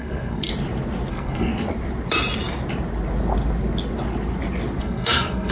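Metal spoon clinking sharply against dishes twice, about three seconds apart, with soft chewing between the clinks.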